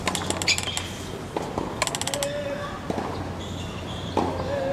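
Tennis racket striking the ball at the start, followed by further sharp ball hits and bounces on the hard court about a second and two seconds in.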